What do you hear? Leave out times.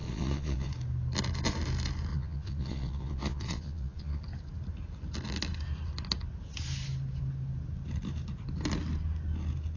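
Pointed steel calligraphy nib in an oblique holder scratching faintly across paper in a series of short pen strokes as letters are written, over a steady low room hum.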